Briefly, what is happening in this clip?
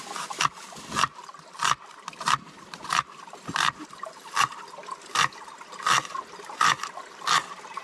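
Breakfast cooking at camp.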